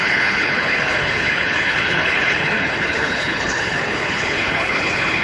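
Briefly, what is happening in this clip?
Model railway train running on a layout, a steady rolling noise with no breaks.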